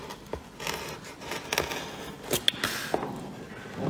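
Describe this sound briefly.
Hand wood carving with a chisel cutting into a wooden relief panel: an irregular run of short scraping cuts and light knocks as chips are pared away.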